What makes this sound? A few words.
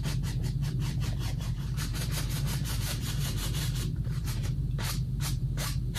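paintbrush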